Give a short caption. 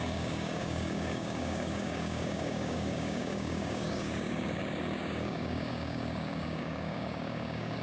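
The two Wright R-2600 Cyclone twin-row radial engines of a B-25 Mitchell bomber running steadily on the ground, loud, with propellers turning.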